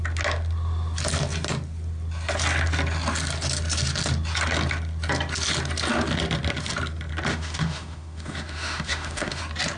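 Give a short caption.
Hard mineral specimens clicking, knocking and scraping against one another as they are picked up and set down by hand.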